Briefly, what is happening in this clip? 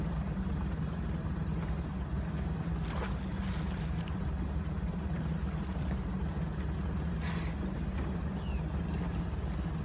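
Boat engine running steadily at slow trolling speed, a low, even hum.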